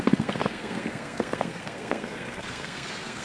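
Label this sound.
plastic sack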